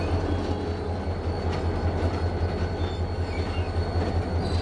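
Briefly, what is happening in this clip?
Empty steel ore wagons rolling slowly past, with a steady low rumble and repeated thin, high-pitched squeals from the wheels and brakes as the air-braked train slows to a stop.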